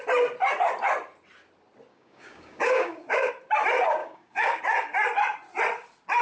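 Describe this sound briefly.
A small aspin (Filipino native dog) barking in quick, repeated play barks at larger dogs: a fast run of about five barks, a short pause.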